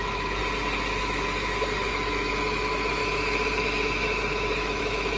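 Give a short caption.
Steady mechanical hum with several constant tones, like a motor running without change.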